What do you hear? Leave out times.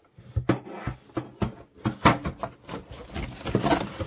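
Cardboard toy-box packaging being handled: flaps folded back and cardboard inserts and printed card sheets slid out and set down, with irregular scrapes, rustles and light knocks.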